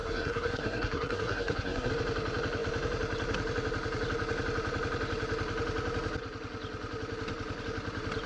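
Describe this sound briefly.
Kawasaki KLX250SF supermoto's single-cylinder engine idling steadily.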